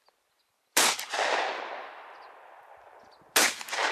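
Two shots from an IZh-43 side-by-side double-barrel shotgun, the first about a second in and the second about two and a half seconds later. Each crack is followed by a long echo that fades away over about two seconds.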